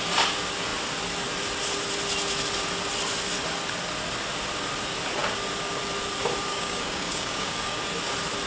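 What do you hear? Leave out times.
Steady hum and hiss of factory-floor machinery, with a few light clicks and knocks scattered through it.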